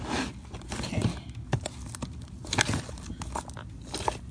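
Sticky homemade fluffy slime (glue, shaving cream and lotion) squished and kneaded by hand in a bowl, giving irregular clicks and crackles.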